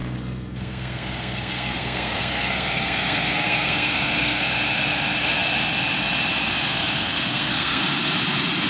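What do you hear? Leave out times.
Piston-engined propeller aircraft running at high power as it passes, its drone falling in pitch.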